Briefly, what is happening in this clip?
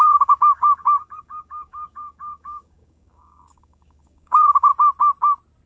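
Zebra dove (perkutut) cooing.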